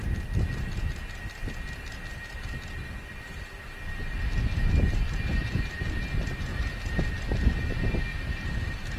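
The F-4EJ Kai Phantom II's twin J79 turbojets run at low power with a steady high whine as the jet rolls out after landing, drag chute deployed. Strong wind rumbles and buffets on the microphone in gusts, getting louder about halfway through.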